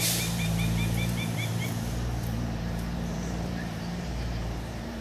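A motor or engine running steadily, heard as a low hum. In the first two seconds a bird calls a quick run of about ten short chirps, and a brief rustle comes right at the start.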